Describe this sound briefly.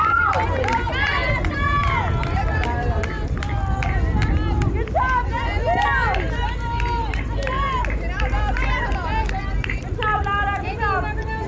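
A single sharp crack of a softball bat hitting the ball.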